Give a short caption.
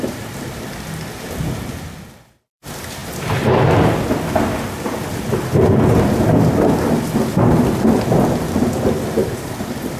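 Thunderstorm: rain falling steadily with loud rolls of thunder.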